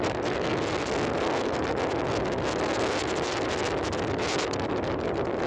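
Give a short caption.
Strong wind buffeting the microphone: a loud, steady rush of noise with no break.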